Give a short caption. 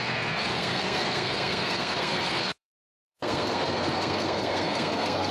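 Stainless-steel spiral vibratory conveyor running, a steady loud mechanical rattle and hum as it shakes small rubber gasket rings up its tiers.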